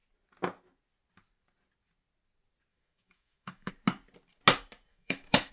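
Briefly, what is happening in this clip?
Fiskars border punch pressed down through the edge of a cardstock sheet.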